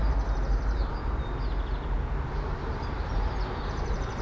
all the mornings of the ... - apr 9 2013 tue